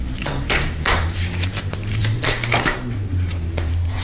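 A deck of tarot cards being shuffled by hand: irregular soft slaps and clicks of cards against each other, over a low steady hum.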